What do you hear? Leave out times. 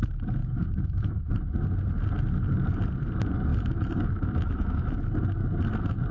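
Snowplow blade plowing a snowy road: snow rushing along the moldboard and the cutting edge scraping the pavement, a dense crackling rattle over a steady low drone.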